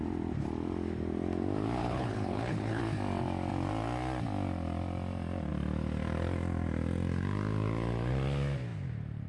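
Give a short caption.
Sport quad ATV engines revving up and down as racers ride past on a dirt trail.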